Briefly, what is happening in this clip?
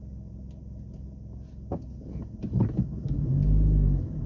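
Car engine heard from inside the cabin: idling quietly while the car waits, a few clicks.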